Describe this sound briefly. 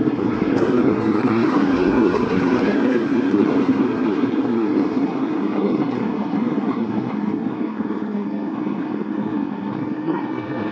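Pack of modified race cars running laps on a short oval, engines loud and continuous, their pitch rising and falling as the cars go around.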